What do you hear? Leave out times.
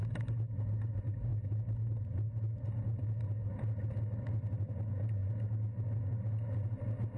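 Steady, loud low rumble of wind and road noise on a handlebar-mounted GoPro as a bicycle rides along a wet city street.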